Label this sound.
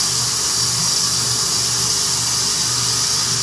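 water tap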